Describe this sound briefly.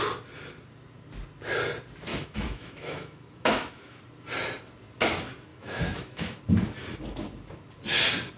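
A man breathing hard under exertion.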